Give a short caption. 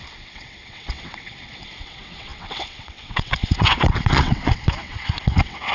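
Kiteboard skimming over choppy sea: the board slaps the chop again and again, with spray and wind noise between the hits.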